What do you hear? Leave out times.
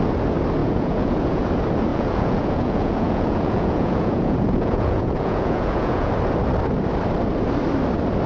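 Wind rushing over the microphone of a rider on a Kawasaki Z1000 motorcycle at road speed, a steady roar with the bike's running gear under it.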